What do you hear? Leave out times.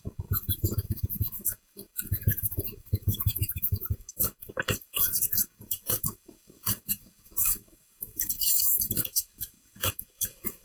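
Pencil drawn along the edge of a computer keyboard used as a ruler on paper.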